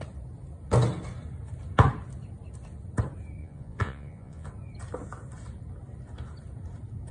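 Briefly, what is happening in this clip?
Basketball bouncing on a paved driveway: about a dozen irregularly spaced thuds, a few of them loud.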